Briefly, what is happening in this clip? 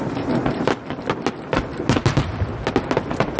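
Aerial firework shells bursting in a rapid, irregular string of sharp bangs that come in clusters.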